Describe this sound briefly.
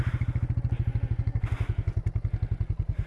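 Motorcycle engine running at low revs with a steady, even beat of exhaust pulses as the bike is ridden slowly through deep mud ruts.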